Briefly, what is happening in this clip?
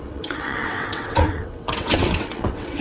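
Handling noise of skincare bottles and packaging: several light clicks and knocks.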